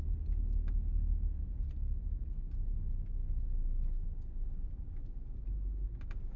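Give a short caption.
Car driving slowly over a rough dirt track, heard from inside the cabin: a steady low rumble of engine and tyres, with scattered short clicks and rattles.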